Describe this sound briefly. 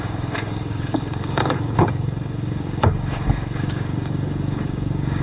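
Footsteps crunching through dry grass, with a few sharp clicks.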